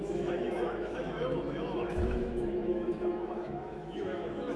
Schwäbisch Gmünd, Deutschland - Central Hall of Gmuend Tech University at noon
Central of Gmuend Tech University at noon, promotional event for first semester party
Schwäbisch Gmünd, Germany, 12 May 2014, 12:30